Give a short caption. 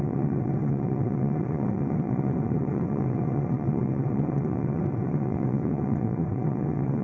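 Steady cabin noise of a Boeing 777-200 climbing after takeoff, heard from a window seat over the wing: the drone of its GE90 engines and the rush of airflow, with a thin steady tone above.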